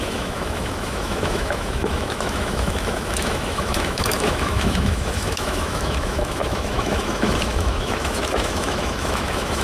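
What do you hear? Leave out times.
Fat tires of a recumbent trike crunching slowly over a sandy dirt trail: a steady rolling rustle with scattered, irregular sharp clicks as the wheels pass over small stones and debris.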